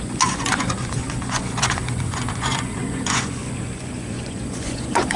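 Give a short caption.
Water splashing repeatedly as a hooked tilapia thrashes at the surface beside the boat.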